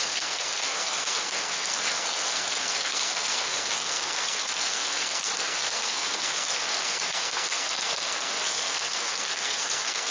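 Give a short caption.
Steady rain: a dense, even hiss of falling rain with many fine drop ticks, unchanging throughout.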